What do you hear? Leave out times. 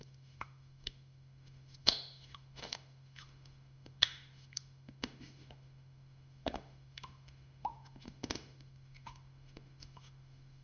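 Close-miked hand sounds: fingers tapping and handling a small plastic container and the microphone body, giving scattered sharp clicks and taps, a few with a brief ring, over a steady low hum.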